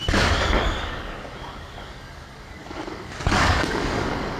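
Aerial firework shells bursting: a loud bang about a quarter of a second in that trails off slowly, then two more bangs in quick succession about three and a half seconds in.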